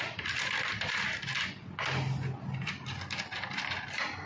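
Screwdriver working a terminal screw on a circuit breaker in a distribution board, loosening it to free a supply wire: a run of small, irregular metal clicks and scrapes.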